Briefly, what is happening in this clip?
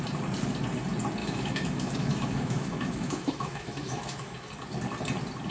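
Gas burner flame rushing steadily under a carbon steel wok that is being heated to build up its patina.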